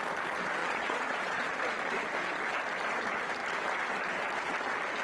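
A crowd applauding with dense, steady clapping, greeting an award announcement.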